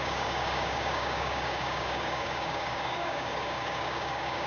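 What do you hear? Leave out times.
An engine idling steadily at a constant level.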